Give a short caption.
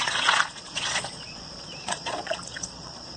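Water poured from a plastic jug in several splashes over a colander of tumbling stones and metal relics, rinsing a rock tumbler's load.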